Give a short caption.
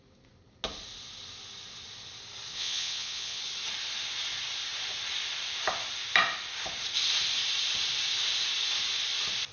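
Food sizzling in a hot pan.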